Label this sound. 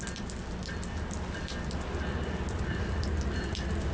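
diesel locomotive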